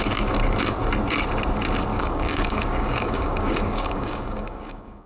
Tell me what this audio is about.
Sound effects > Human sounds and actions
FOODEat-Blue Snowball Microphone Cheetos Popcorn Nicholas Judy TDC
Someone eating cheetos popcorn.